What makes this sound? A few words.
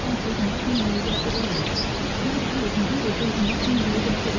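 birds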